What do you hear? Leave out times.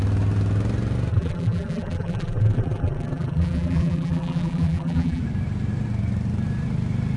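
ATV engine running under way off-road, its pitch rising and falling as the throttle changes.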